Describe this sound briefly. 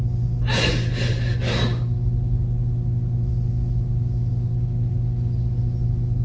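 A woman crying.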